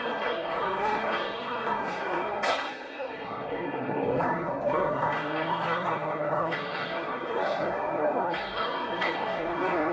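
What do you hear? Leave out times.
The six-bell concert of the Basilica dei Fieschi tower, tuned in D and cast by the Picasso foundry, rung by hand in the Ligurian 'a ducale' style, heard loud and close from inside the belfry. A bell's hum dies away.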